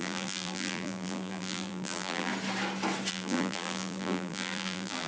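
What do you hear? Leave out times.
Irregular knocks and clatters of a small dog pawing and scrabbling at a plastic pet carrier.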